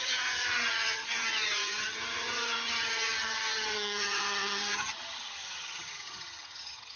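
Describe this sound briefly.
Corded handheld power tool trimming a plastic 5-gallon bucket.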